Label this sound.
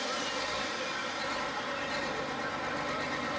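tractor engine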